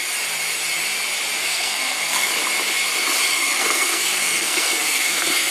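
White electric hot-water pot dispensing a stream of hot water into a mug of instant coffee: a steady motor-like whir with a thin high whine, along with the pour.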